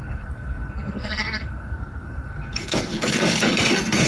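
A sheep bleats once, briefly, about a second in. From about three seconds in there is a run of loud metallic clinks and rattles as a solid-fuel stove's door and fittings are handled.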